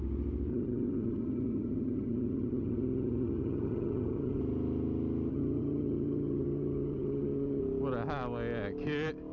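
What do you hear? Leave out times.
Aprilia RSV4 Factory V4 engine running steadily at low speed.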